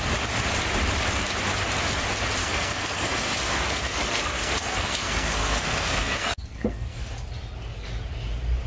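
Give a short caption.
Rain falling steadily in a dense, even hiss.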